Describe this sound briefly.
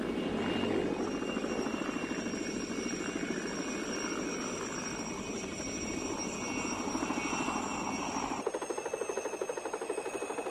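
PZL Mi-2 twin-turbine helicopter in flight, coming in to hover: a rapid, even beat of rotor blades with a high turbine whine over it, growing louder as it nears.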